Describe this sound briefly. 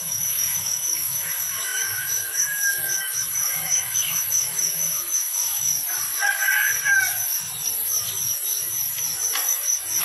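Steady, high-pitched insect chorus of crickets or cicadas.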